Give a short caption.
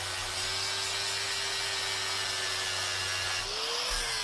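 Electric angle grinder grinding a cast iron part held in a vise, its motor whine wavering in pitch as the load on the wheel changes.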